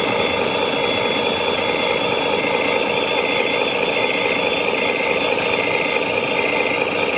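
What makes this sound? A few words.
RC truck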